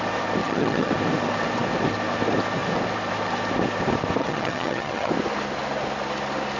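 Wind buffeting the microphone over a steady motor hum, whose pitch shifts about five and a half seconds in.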